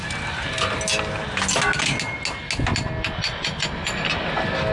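Heavy steel roller chain of a raft conveyor clinking and clanking as it is handled over its sprocket. Irregular sharp metallic clinks, coming thick and fast from about two seconds in.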